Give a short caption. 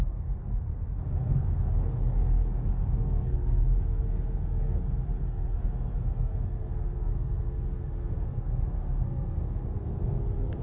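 Steady low rumble of road and engine noise inside a car cruising at motorway speed.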